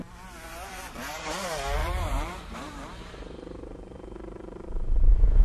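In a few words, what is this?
dirt bike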